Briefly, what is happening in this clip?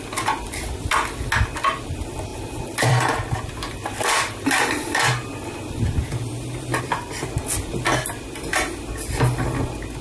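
Irregular clicks, clinks and knocks of a plastic trunk assembly being handled and seated in a die-cast metal rear body section of a 1:8 scale model car.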